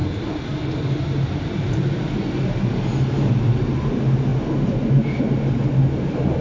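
Interior running noise of a Berlin U-Bahn IK-series train in motion: a steady low hum over the rumble of wheels on rails, growing a little louder in the middle.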